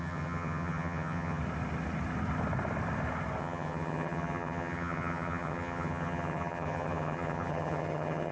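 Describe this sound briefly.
Robinson R22 light helicopter flying at a distance: a steady rapid rotor chop over piston-engine drone, rising and falling in level as it manoeuvres.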